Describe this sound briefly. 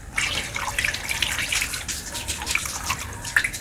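Water splashing and dripping at the open priming port of a centrifugal water pump as a screwdriver works in the plug hole, with small clicks; the pump casing is full after priming.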